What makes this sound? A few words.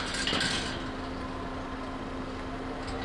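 gate latch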